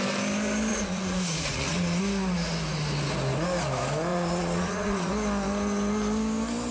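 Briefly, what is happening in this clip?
Lada rally car's four-cylinder engine held at high revs, its pitch dropping briefly and climbing again several times, with tyres squealing.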